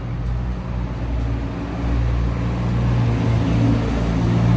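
A motor vehicle engine running nearby, a steady low hum that grows louder about two seconds in.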